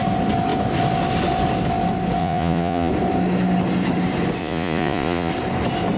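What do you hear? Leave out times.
JR Freight ED76 electric locomotive passing at a level crossing, hauling a long container train, its wheels clattering over the rail joints as the wagons roll by. Over it the crossing's warning bell rings with a steady repeating ding-ding.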